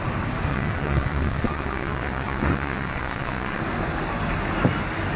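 Wind buffeting a phone microphone in uneven low rumbles, over a steady outdoor roar of a roadside truck stop, with a short knock about four and a half seconds in.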